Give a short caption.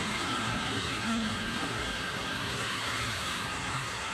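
Pen-style tattoo machine running with a steady electric buzz as the needle works ink into skin.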